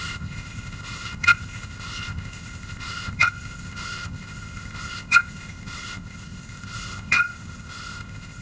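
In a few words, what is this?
alert beep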